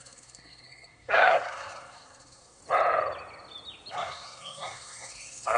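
Deer calling: short, loud calls, three of them about a second and a half apart with fainter ones in between, over birds chirping and an insect's steady high trill.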